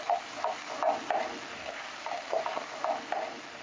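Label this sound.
stirring pan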